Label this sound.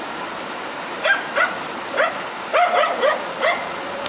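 dog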